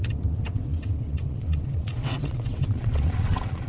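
Inside a car's cabin while parking: the engine runs low and steady under an even ticking about two to three times a second, the turn-signal indicator clicking. A few light knocks of handling come in between.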